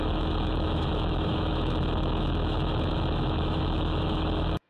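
J-3 Kitten ultralight's engine and propeller running steadily in flight, loud and constant as heard from a camera mounted under the wing. The sound cuts off suddenly near the end.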